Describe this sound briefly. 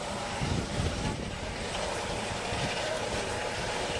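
Helicopter of the Dauphin type with a ducted tail fan flying by, a steady whine over a low, uneven rotor beat.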